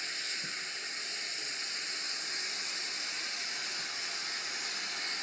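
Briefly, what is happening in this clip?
Steam locomotives hissing.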